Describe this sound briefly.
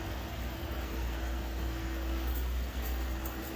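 Peak Tram funicular car running: a steady low rumble with a steady hum that swells and fades a few times.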